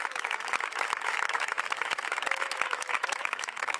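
Audience applauding: dense, steady hand clapping.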